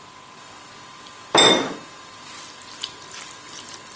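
A small ceramic cup clinks once with a short high ring about one and a half seconds in as it is emptied over a wooden salad bowl. After it, faint light ticks and scrapes of a wooden spoon tossing boiled noodles.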